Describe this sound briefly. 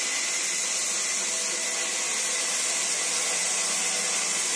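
Large sawmill band saw running steadily while ripping timber into thin planks: a continuous high hiss with a thin steady whine, the level swelling slightly at times as the wood is fed through.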